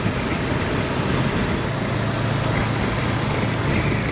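Wind rushing over a helmet microphone on a moving motorcycle, with the steady low drone of a Honda CB500X's parallel-twin engine underneath.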